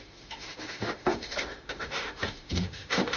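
Small unfinished pine box being handled and its lid fitted back on: a string of light wooden taps and knocks with soft scraping between them, a sharper knock at the start and another near the end.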